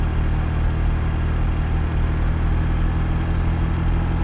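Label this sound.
motorcycle engine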